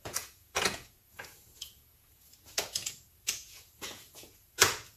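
Scattered light clicks and knocks of hands and tools working on a plastic motorcycle fairing clamped in a bench vise, with one sharper knock near the end.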